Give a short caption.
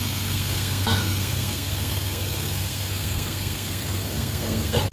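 Kuih siput dough pieces deep-frying in hot oil in a wok: a steady sizzle.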